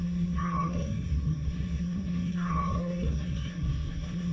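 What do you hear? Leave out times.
Cat meowing.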